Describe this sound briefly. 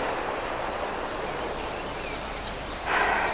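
Night ambience of a steady high insect trill, pulsing finely.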